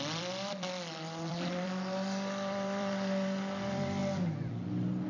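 Demolition-derby car engine revving hard: the pitch climbs in the first half-second, holds high with a loud rushing hiss over it, then drops off about four and a half seconds in. There is a short knock about a second in.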